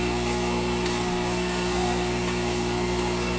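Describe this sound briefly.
Electric aquarium-style air pumps that aerate the fish tanks, humming steadily.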